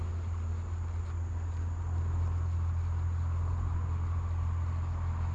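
Steady low rumble with no distinct events, and a faint, thin high-pitched insect drone above it.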